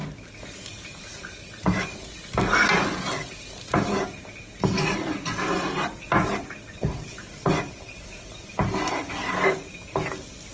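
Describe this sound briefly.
Wooden spoon stirring and scraping diced onion and parsley around a nonstick frying pan.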